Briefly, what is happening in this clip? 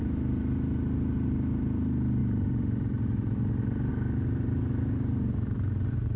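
CFMoto CForce 1000 ATV's V-twin engine running, its pitch rising and easing gently with the throttle.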